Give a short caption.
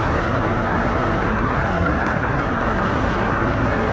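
Loud steady rush of wind noise on the onboard camera of an FPV model aircraft in flight.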